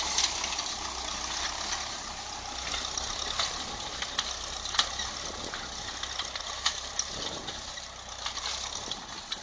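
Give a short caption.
Ferguson TEF-20 tractor's four-cylinder diesel engine running steadily under load while pulling a spring-tine tiller through stubble.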